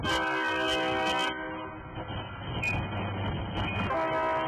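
Union Pacific diesel locomotive's air horn sounding two blasts about four seconds apart, each a little over a second long, over the low rumble of the approaching train.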